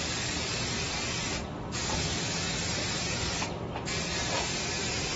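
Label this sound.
aerosol spray can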